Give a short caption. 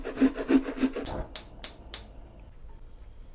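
A series of kitchen sounds.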